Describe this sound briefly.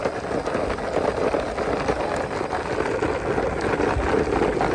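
Plastic wheels of a toy jeep rolling over rough brick and concrete paving as it is pushed by hand: a steady rattling noise with many small clicks.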